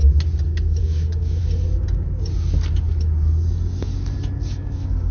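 Ford car heard from inside the cabin while driving: a steady low rumble of engine and road noise that sets in abruptly at the start.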